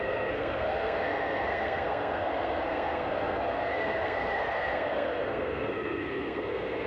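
Strong wind blowing steadily, its sound swelling and easing, with a thin whistle coming and going twice.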